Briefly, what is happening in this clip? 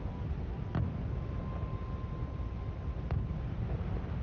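Aerial fireworks shells bursting.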